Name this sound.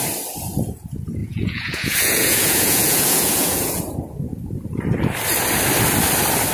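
ocean waves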